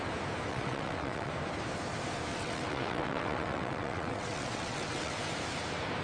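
A steady rushing hiss over a low rumble, swelling slightly about two and a half seconds in.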